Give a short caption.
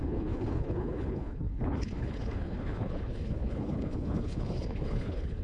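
Mountain bike descending a dirt trail: knobby tyres rolling over dirt and loose gravel, with frequent small clatters from the bike, under a steady rush of wind on the microphone.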